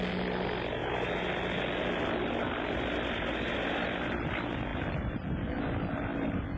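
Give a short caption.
Helicopter flying overhead, its engine and rotor making a steady, loud noise with a low hum.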